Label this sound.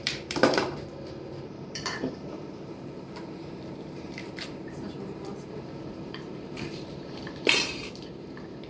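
pomegranate tapping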